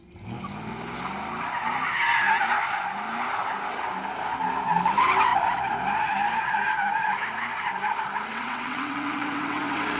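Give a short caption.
Dodge Dakota pickup's engine revving hard, rising again and again, with its tyres squealing as they break loose.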